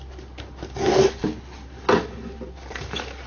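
Cardboard mailer being pulled apart and its tape torn loose: a rasping rip about half a second in, a sharp snap a moment later, then light taps and rustles of cardboard being handled.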